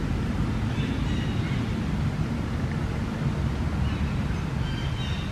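Outdoor ambience: a steady low rumble, with faint short bird chirps a few times.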